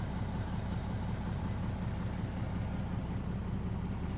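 A heavy truck's diesel engine idling, with a steady, even low sound.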